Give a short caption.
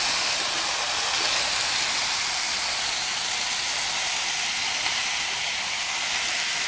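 Marinated kebab skewers of meat, onion and bell pepper sizzling steadily on a hot electric grill plate.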